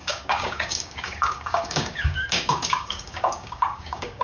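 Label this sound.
liquid sloshing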